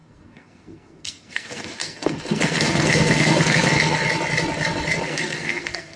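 Domestic sewing machine stitching a seam through fabric. After a few faint clicks it starts up about one and a half seconds in, runs steadily with a rapid, even stitching rhythm for about four seconds, and stops near the end.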